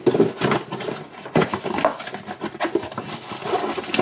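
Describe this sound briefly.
Cardboard box and the plastic bag around a new golf cart forward/reverse switch being handled and rustled: a run of irregular crinkles, scrapes and light taps.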